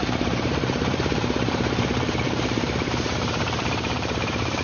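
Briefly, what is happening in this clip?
Motorised paddy thresher (marai machine) running steadily as crop is fed through it, its small stationary engine and threshing drum going continuously. A faint steady high tone sits over the machine noise.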